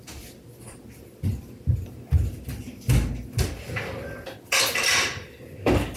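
A run of dull knocks and thumps about half a second apart, then a short, louder scraping rustle about four and a half seconds in and one more thump.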